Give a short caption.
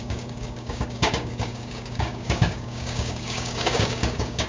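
Maytag microwave oven running with a steady hum while microwave popcorn pops inside its bag.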